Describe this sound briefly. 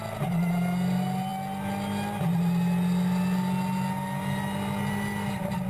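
Race car engine heard from inside the cockpit, pulling away from the starting grid and revving hard through the gears.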